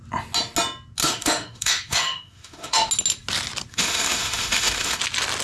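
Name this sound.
metal parts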